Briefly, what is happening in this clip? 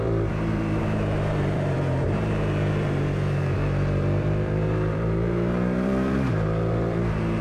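Suzuki SV650S V-twin engine heard on the move, revs climbing and falling back several times as it accelerates, changes gear and eases off for bends, with wind rush.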